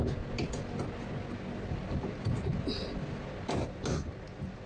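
Hard plastic knocks and clicks from a washing machine's drain-valve fitting being pushed and twisted by hand to seat it. It won't go in because it is upside down. The loudest are two knocks close together about three and a half seconds in.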